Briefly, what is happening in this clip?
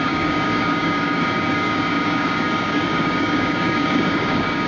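Helicopter engine and rotor noise heard from inside the cabin in steady cruising flight, a loud even drone with a steady high whine.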